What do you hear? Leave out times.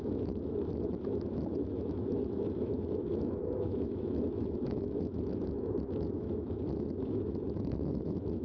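Mountain bike riding fast on a gravel forest path, heard from a camera on the bike: a steady rumble of tyres on gravel with wind noise on the microphone and many small knocks and rattles.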